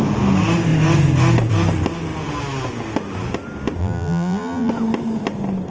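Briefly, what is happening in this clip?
Aerial fireworks popping and crackling.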